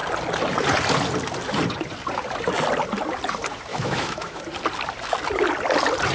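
Rushing outdoor noise with no clear tone, swelling and fading every second or two.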